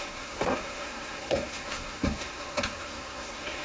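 Four light, sharp clicks spread over about two seconds, with a few fainter ticks between: hands working a one-handed bar clamp and the clamped guitar neck during a neck-reset glue-up.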